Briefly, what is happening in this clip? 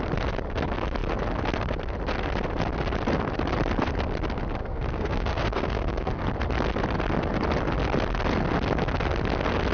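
Wind rushing over the microphone of a phone carried on a moving motorbike, with road and engine noise beneath.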